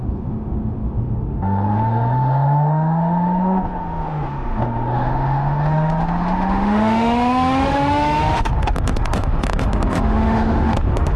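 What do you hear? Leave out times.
BMW S55 twin-turbo inline-six of an M4 Competition, breathing through equal-length resonated midpipes, stock catted downpipes and Eventuri intakes. It runs steadily.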